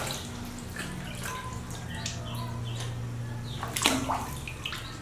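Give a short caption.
Water splashing in a plastic basin as a baby macaque is dipped and lifted out during its bath.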